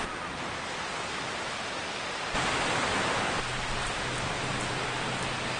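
Broad rushing noise of wind and water, stepping abruptly louder or softer a few times, with a faint low hum in the latter half.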